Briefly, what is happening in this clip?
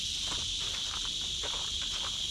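A steady, high-pitched chorus of insects, with footsteps scuffing and crunching on a dirt trail strewn with dry leaves.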